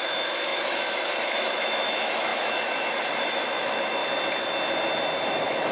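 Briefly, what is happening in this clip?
Direct Rail Services Class 57 diesel locomotive's EMD 645 two-stroke V12 engine running loudly and steadily, with a high, steady turbocharger whine, as the locomotive-hauled train moves slowly through the platform.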